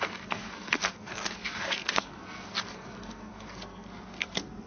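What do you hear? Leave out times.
Grey peel-off wrap being pulled by hand from a car's rear deck, crackling and tearing in irregular bursts over a steady low hum.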